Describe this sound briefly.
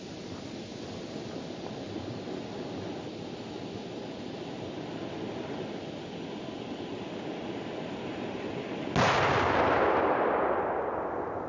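A red tube firework being set off: its fuse flares up as it is lit and hisses.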